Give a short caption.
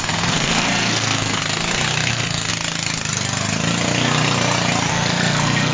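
18 hp Dura Guard (Ducar) gasoline engine on a small racing boat running hard at speed during a test run. A loud, steady engine note.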